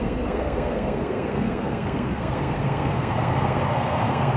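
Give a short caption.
KiHa 183 series diesel multiple unit running past close by: diesel engines and wheels on the rails.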